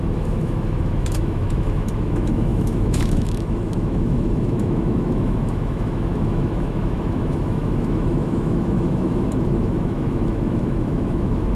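Steady in-cabin drone of a 2002 Subaru Legacy Blitzen on the move: its flat-four boxer engine and road noise, mostly a low rumble. Two short clicks sound about one and a half and three and a half seconds in.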